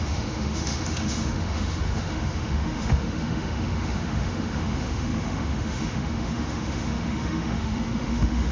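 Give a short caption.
Steady low hum and hiss of background room noise.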